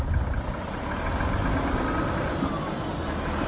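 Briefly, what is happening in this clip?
Volvo FH articulated lorry's diesel engine pulling away under load and driving off, with tyre and road noise.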